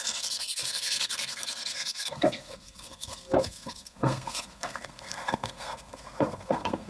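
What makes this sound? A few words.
sanding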